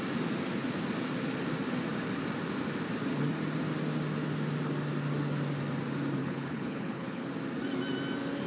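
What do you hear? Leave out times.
Supercharged four-cylinder of a 2004 Saturn Ion Red Line, heard from inside the cabin, pulling hard.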